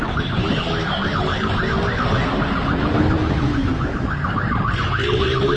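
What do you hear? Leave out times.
Motorcycle riding at speed with heavy wind rush on the helmet microphone, engine running underneath, and a siren wailing up and down over it.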